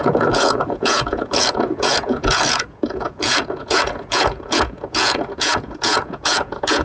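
Socket ratchet wrench clicking in a run of quick strokes, about two to three a second, as it snugs up 7/16 mounting bolts on a boat seat suspension; the ratcheting stops shortly before the end.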